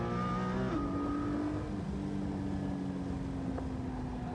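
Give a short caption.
Porsche 718 Cayman GT4's naturally aspirated 4.0-litre flat-six under hard track driving, heard from inside the cabin. It revs rising and falling through corners and straights.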